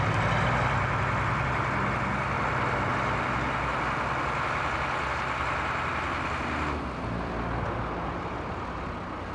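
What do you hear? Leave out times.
Ford tractor diesel engines working under load as they pull potato de-stoners, a steady engine note over broad machinery noise from the de-stoner.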